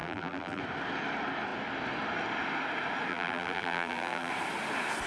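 Steady jet noise from a formation of ten Aermacchi MB-339 jet trainers flying by, their engines blending into one even rushing sound.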